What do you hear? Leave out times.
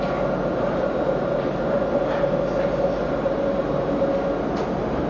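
Dubai Tram car in motion, heard from inside the passenger cabin: a steady running rumble with a steady hum and a few faint clicks.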